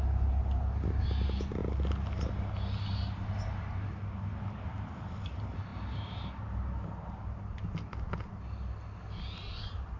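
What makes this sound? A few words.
footsteps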